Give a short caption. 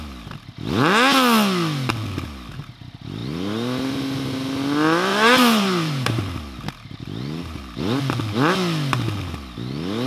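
Yamaha MT-09 three-cylinder engine through an Akrapovic aftermarket exhaust, revved at standstill in a series of throttle blips: quick sharp rises and falls.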